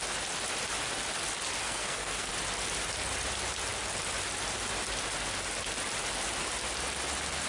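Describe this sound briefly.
Steady heavy rain falling on a wet road and surrounding surfaces, an even hiss with an occasional single drop hitting close by.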